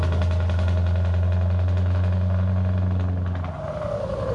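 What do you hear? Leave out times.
V8 diesel of a Scania R560 truck tuned to about 800 hp, running hard under load with a steady deep drone, heard from inside the cab.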